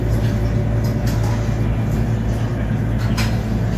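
A steady low hum in a small room, with a few faint clicks about a second in and again near the end.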